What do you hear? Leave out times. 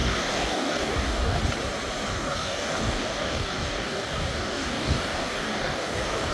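Small waves breaking and washing up a sandy beach, with wind rumbling on the microphone and faint voices in the background.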